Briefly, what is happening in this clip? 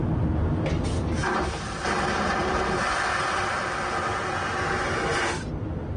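Steady low drone of an Airbus A320 cabin in flight heard from the lavatory.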